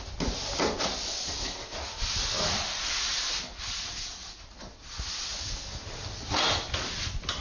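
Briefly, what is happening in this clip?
Handling noise from PVC wall panelling: rubbing and a few scattered knocks.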